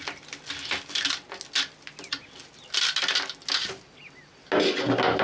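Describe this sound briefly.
Plastic food-dehydrator trays clacking and being handled while dry, brittle bell pepper pieces rattle out onto a cloth, with a mesh drying sheet rustling. The noise is a run of light knocks and clicks.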